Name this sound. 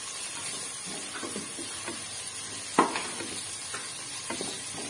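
frying onions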